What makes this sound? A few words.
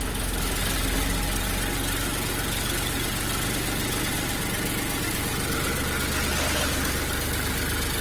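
toy motor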